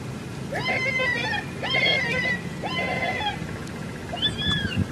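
Predator call playing animal distress cries to draw coyotes: three pitched cries about a second apart, each about half a second long, then higher, thinner calls that rise and fall near the end.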